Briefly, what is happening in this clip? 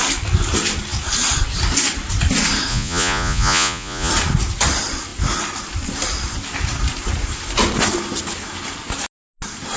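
A person walking with uneven footsteps on a tunnel floor while breathing hard and panting on a long uphill climb.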